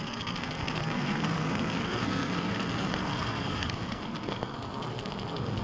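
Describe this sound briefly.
Live-steam garden-railway locomotive running past with its train, a steady hiss and running noise from the engine and the wagons on the track.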